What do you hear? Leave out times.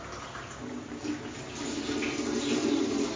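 Thick tomato-and-chilli sambal with potatoes bubbling as it simmers in a steel wok, with many small pops.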